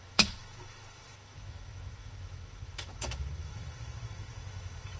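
Handling noise from an LSA supercharger on a workbench while its snout oil is drained: a sharp click a little under half a second in, two quieter knocks about three seconds in, and a low rumble from about a second and a half on as the unit is tilted.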